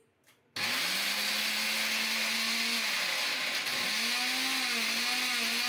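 Electric mixer grinder with a small steel jar grinding grated fresh coconut dry, to a powder. The motor starts about half a second in and runs loud, its whine sagging in pitch near the middle and picking up again, then stops suddenly at the end.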